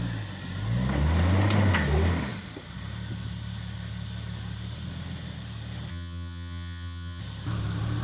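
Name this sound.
jeep engine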